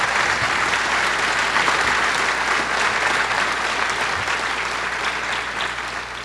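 Audience applauding, holding steady and then dying away near the end.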